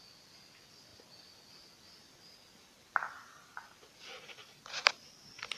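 A few small, sharp clinks of a glass cup knocking on a tiled floor as it is handled and set down, the loudest about four and a half seconds in; before them, near silence.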